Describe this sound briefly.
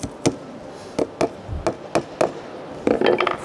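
A hand tool knocking on wooden kumiko strips clamped in a planing jig.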